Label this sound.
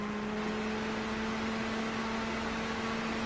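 PC fan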